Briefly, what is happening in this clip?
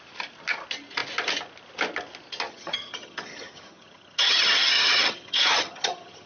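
Hand tools and metal parts clinking and rattling as they are handled.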